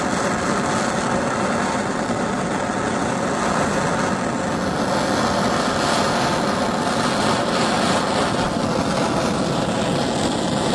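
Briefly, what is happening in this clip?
Handheld gas torch burning with a steady hiss, its flame held on a steel chainsaw exhaust deflector to burn carbon off it.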